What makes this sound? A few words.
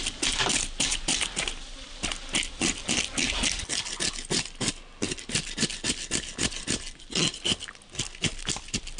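fish scaling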